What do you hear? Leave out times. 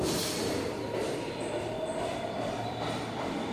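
R46 subway train pulling out of the station and picking up speed.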